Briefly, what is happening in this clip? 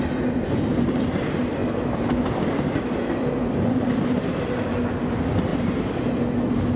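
Double-stack intermodal freight train rolling past, its wheels clattering over the rail with a steady low hum running under the clatter.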